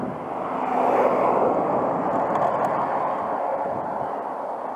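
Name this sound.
cycling noise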